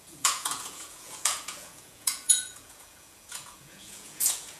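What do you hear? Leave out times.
Metal spoon clinking against a bowl and yogurt cup as yogurt is spooned out.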